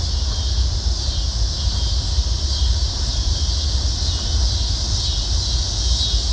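Steady outdoor ambience: a continuous high, shimmering insect chorus over a low rumble like wind on the microphone.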